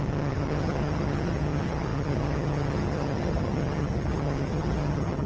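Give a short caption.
Steady rumble of a subway train crossing the Williamsburg Bridge on the tracks beside the path, mixed with wind rushing over a helmet-mounted camera microphone while riding.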